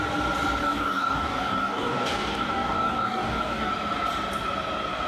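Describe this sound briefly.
Kita-Osaka Kyuko 9000 series subway train pulling into an underground station, the rumble of its wheels on the rails under a high motor whine that slowly falls in pitch as the train slows.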